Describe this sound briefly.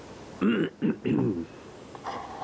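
A man clearing his throat and coughing.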